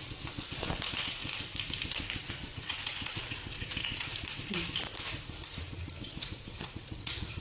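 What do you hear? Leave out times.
Fresh curry leaves sizzling and crackling in hot oil in a non-stick frying pan, with sharp spattering pops.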